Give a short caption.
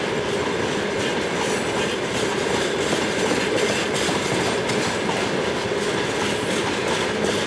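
Train wheels running on the rails, a steady loud rumble with a rapid clickety-clack over the rail joints.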